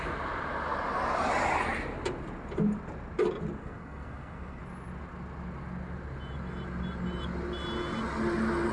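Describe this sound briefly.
Road traffic passing close by.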